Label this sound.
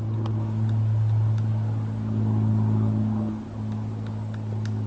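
motor hum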